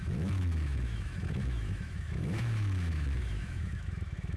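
Triumph Rocket III's inline-triple engine being blipped: the revs rise sharply and sink back toward idle, twice, about half a second in and again about two and a half seconds in.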